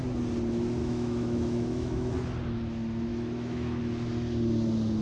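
Yamaha VX Deluxe personal watercraft under way at a steady speed, its engine and jet pump giving a steady droning tone over rushing, splashing water. The pitch dips briefly near the end.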